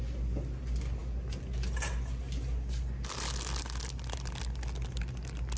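Crinkling of clear plastic packaging as a bagged ghost garland is handled, starting about three seconds in, over a steady low hum.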